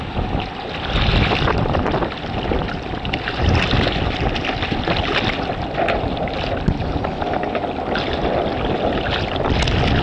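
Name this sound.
wind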